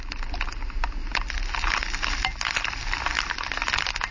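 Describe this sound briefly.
Strong storm wind buffeting the camera microphone, with rain crackling.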